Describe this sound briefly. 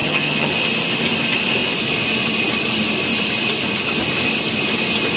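Old Ruston diesel engine with a large flywheel running steadily, belt-driving a wood-cutting band saw, a continuous mechanical din with a steady high whine over it.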